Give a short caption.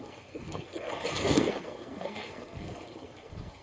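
Rushing river current.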